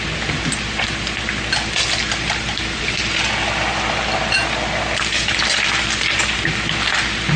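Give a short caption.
Bacon frying in a pan.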